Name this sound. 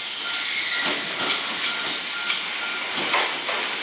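train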